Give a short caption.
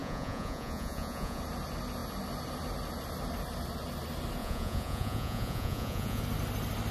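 The diesel engine of a loaded Toyota Dyna 130 HT dump truck runs steadily as the truck drives off with its load of sand.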